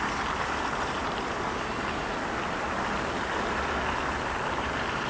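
Steady outdoor background noise: an even low rumble and hiss with no separate knocks or clear motor tone.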